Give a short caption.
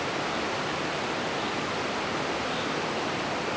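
Steady rushing of flowing water, as of a nearby mountain stream, even and unbroken throughout.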